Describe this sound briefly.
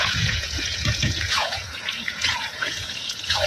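Chicken and potato curry sizzling and crackling in a hot iron kadai as it is stirred, a steady hiss full of short pops.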